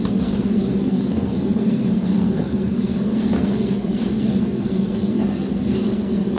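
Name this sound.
ambience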